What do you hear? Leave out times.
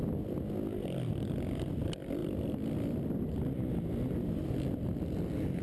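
Motocross bike engine racing hard on a dirt track, heard from the rider's helmet camera, its pitch rising and falling over and over as the throttle opens and closes through turns and gear changes.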